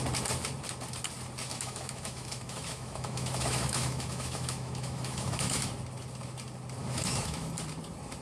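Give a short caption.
Bus engine running, heard from inside the moving bus, with light rattles and clicks.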